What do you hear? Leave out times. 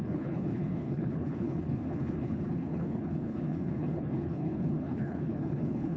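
Steady cabin noise of a Boeing 737-800 in flight, heard from a passenger seat: a loud, even, deep rush of airflow and CFM56 jet engines.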